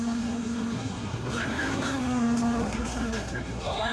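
Busy street-market ambience: people's voices, one voice calling out in long held tones, over a steady wash of street traffic.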